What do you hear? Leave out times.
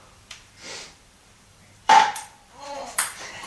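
A ping-pong ball striking the plastic cups and folding table.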